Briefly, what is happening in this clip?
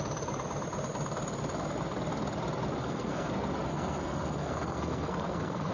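British Rail Class 20 diesel locomotive pulling away at close range: its English Electric eight-cylinder diesel engine drums under power while the turbocharger's high whistle rises steadily in pitch. Coaches roll past after it.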